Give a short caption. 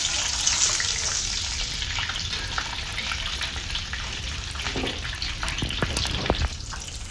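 An egg frying in plenty of hot oil in an aluminium pan, the oil sizzling steadily with a few sharp crackles.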